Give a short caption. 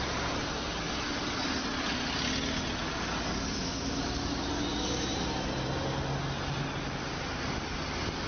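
Busy road traffic, with double-decker buses and cars passing and their engines and tyres running steadily.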